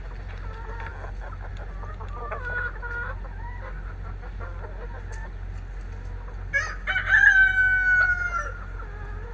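Backyard chickens clucking softly, then a rooster crows once about six and a half seconds in: a long, loud call held for nearly two seconds with its pitch sinking slightly before it breaks off.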